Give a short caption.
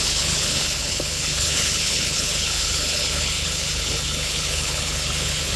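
Steady background noise.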